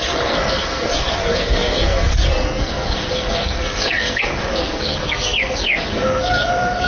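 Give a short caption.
Several wild birds singing at once in spring.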